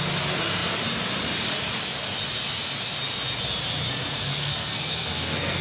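Low, steady engine hum of a motor vehicle running in the background, growing louder near the end.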